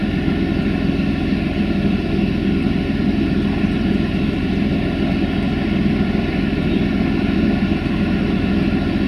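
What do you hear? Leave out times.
Class 64 diesel locomotive's engine running with a steady drone as the locomotive approaches slowly.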